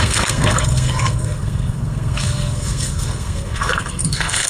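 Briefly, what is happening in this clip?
Shallow water splashing and sloshing in irregular spells as a Shar Pei wades and moves in it.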